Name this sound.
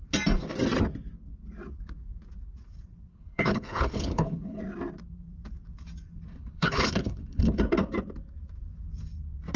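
metal scraping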